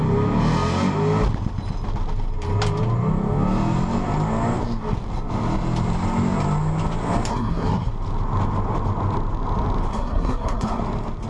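A car engine running hard, its pitch stepping up and down, over a steady rushing noise.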